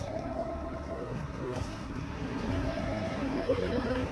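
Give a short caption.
Two-tone descending 'ding-dong' door chime of a New York City Subway car, the signal that the doors are closing.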